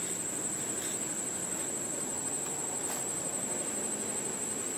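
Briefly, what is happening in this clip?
Steady, unbroken high-pitched drone of insects in the surrounding forest.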